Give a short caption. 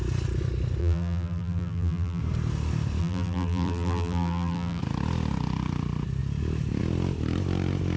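Honda 200X's engine pulling away up a muddy trail, with clatter from the machine over rough ground.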